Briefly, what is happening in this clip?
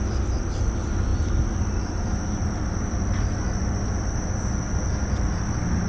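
Steady, high-pitched chorus of insects, a continuous shrill drone without pause, with a low rumble underneath.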